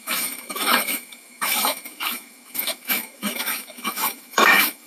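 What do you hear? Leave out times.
A hand squeezing and rubbing fish pieces into a thick masala paste in a non-stick pan.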